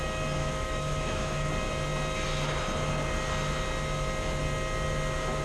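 Steady hum of an ice rink's building machinery: a low drone with a few constant higher tones.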